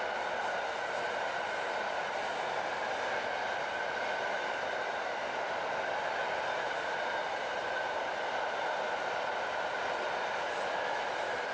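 Freight train of container and swap-body flat wagons rolling past across a railway bridge: a steady, unbroken rolling rumble of wheels on rail that holds level throughout.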